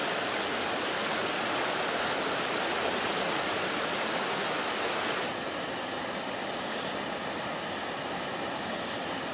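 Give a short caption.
Stream water rushing steadily and loudly.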